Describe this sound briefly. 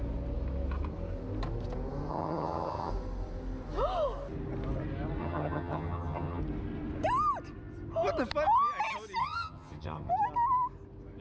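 Porsche 718 Cayman's engine running at low speed, heard from inside the cabin.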